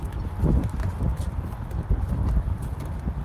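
Footsteps on wooden pier boards: a run of irregular soft thumps as people walk along the deck.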